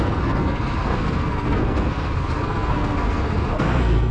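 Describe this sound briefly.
Motorcycle engine running steadily while riding at low road speed, heard from on the bike.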